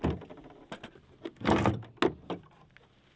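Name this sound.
laser level receiver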